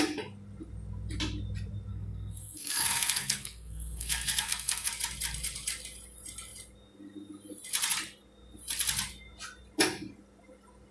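Typical industrial straight-stitch sewing machine stitching through fabric in short runs, a rapid clatter of needle strokes: two longer runs in the first half, then two brief ones. A low hum and a few single clicks fall between the runs.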